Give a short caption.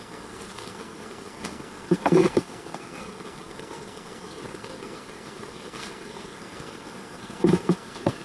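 Honeybees buzzing around an opened hive, broken by a few knocks of wooden hive boxes and frames being handled.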